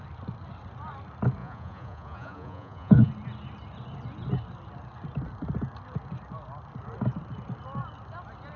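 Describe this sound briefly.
Outdoor sound at a youth soccer game.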